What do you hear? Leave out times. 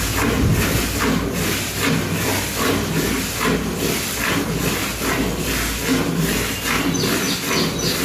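Water buffalo being milked by hand.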